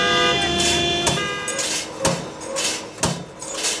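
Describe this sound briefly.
Car horns honking in street traffic, several held tones sounding together.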